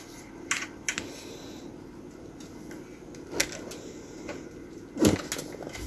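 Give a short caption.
A few scattered faint clicks and knocks from the metal casing of a Mercedes-Benz car stereo head unit being handled and turned over in the hand, over a faint low hum.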